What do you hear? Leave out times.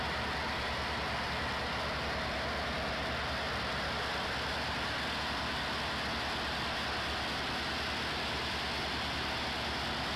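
Tugboat's diesel engine running hard and steady under load as it pulls a laden tanker on a towline, with the churn of its propeller wash.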